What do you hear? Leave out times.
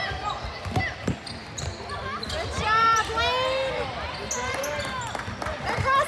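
Game sounds on a hardwood basketball court: the ball bouncing, sneakers squeaking, and players and spectators shouting.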